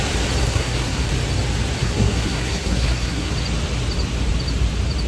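Outdoor background ambience: a steady low rumble, with faint short high chirps repeating through it.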